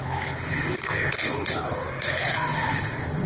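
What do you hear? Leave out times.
Kitchen knife chopping scallions on a cutting board: irregular sharp taps of the blade hitting the board.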